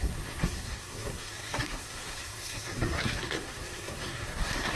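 A fishing boat's engine idling with a steady low hum, with a few brief sharp sounds on top, the clearest about three seconds in and near the end.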